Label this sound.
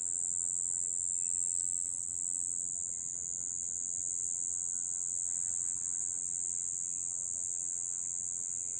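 cricket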